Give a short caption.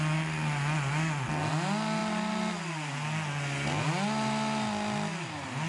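Two-stroke chainsaw cutting into the base of a gum tree trunk, running at high revs under load.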